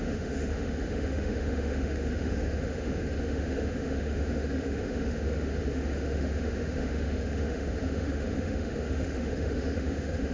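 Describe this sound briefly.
Steady low hum and rumble, even and unchanging throughout, with no distinct events.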